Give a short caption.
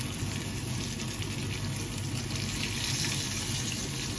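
Chicken drumstick karaage deep-frying in oil in a frying pan, with a steady sizzle.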